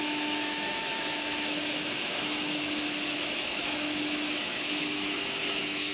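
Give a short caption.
CNC router with a tilted saw-blade head cutting a white-faced panel, the saw spindle and dust extraction running steadily and loudly. A humming tone within the noise wavers on and off unevenly as the head moves through the cut.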